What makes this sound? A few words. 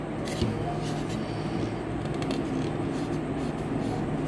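spray paint can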